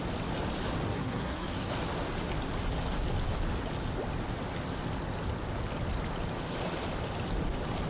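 Steady, even background noise with a low rumble and hiss, with no speech and no distinct events.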